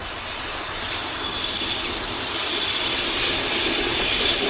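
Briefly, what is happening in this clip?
DR class 118 (V180) twin-engine diesel-hydraulic locomotive 118 552 running on its own.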